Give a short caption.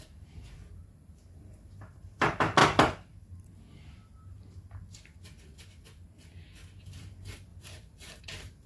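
Wooden spoon tapping and scraping inside a mesh sieve as icing sugar is sifted: many light clicks throughout.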